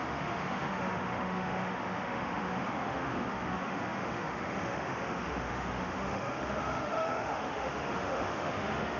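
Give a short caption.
City street traffic: a steady hum of cars driving past on a busy boulevard.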